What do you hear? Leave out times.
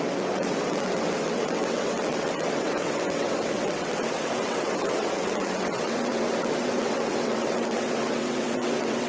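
Wind rushing over the microphone of a Honda NC700 motorcycle at expressway speed, with the bike's 670 cc parallel-twin engine humming steadily underneath.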